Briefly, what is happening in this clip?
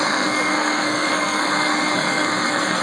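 Bee vacuum running steadily, sucking bees from a swarm cluster: an even rush of air with a constant tone in it.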